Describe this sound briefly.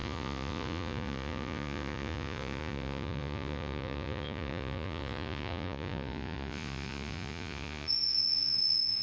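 Steady engine and traffic noise, broken by two shrill, high-pitched squeals.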